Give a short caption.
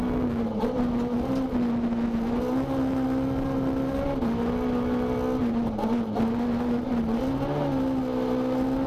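Rallycross car's engine heard from inside the cabin, running at high revs with the pitch wavering up and down as the driver works the throttle.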